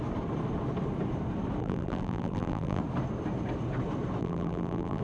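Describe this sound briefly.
Narrow-gauge park railway train running steadily, heard from an open-sided passenger carriage: a constant low rumble of the wheels on the track with light clicking and clatter from the rails.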